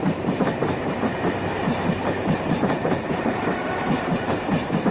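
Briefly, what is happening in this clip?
Passenger coaches rolling past close by, their wheels clattering over the rail joints in a fast, steady rhythm.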